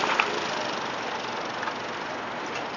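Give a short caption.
City street ambience: a steady hiss of traffic, slowly fading, with a few faint clicks.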